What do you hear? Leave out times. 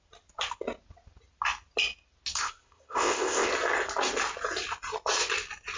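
Close-miked crunching and chewing of crisp batter-fried chicken: rapid crackling bites and wet chewing in quick runs with short pauses.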